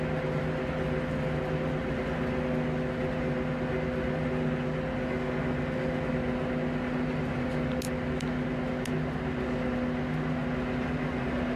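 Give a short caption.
Steady drone of farm machinery engines, a constant hum holding several steady tones, during forage chopping.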